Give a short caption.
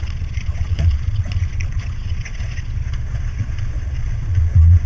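Steady low rumble of wind and water on the onboard camera of a drifting RC race boat.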